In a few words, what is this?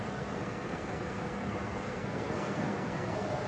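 machinery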